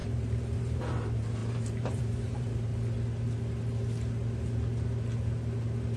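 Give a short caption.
A steady low hum runs throughout, with a few scattered light clicks and taps of someone eating.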